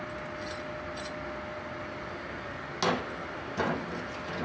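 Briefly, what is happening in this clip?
Steel wire brush scraping over a freshly welded aluminium plate: a few clicks.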